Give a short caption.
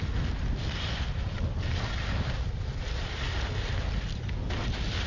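Wind buffeting an action camera's microphone while skiing fast.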